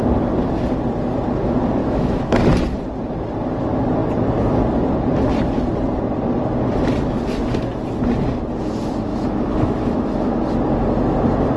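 Steady road and engine noise from a moving Mahindra Thar diesel, with a low drone under the rumble of the tyres. There is one short, louder burst of noise about two seconds in.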